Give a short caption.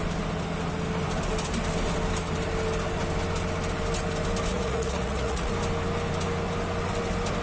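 Truck engine running and cab noise while driving, heard from inside the cab.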